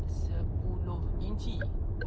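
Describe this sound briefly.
Steady low rumble of road and engine noise inside the Proton X50's cabin while it drives.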